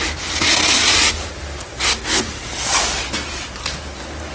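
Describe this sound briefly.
The felt tip of a homemade graffiti mop marker rubbing across wallpaper in many short hissy strokes as a tag is written, with a few sharp clicks among them over a low steady hum.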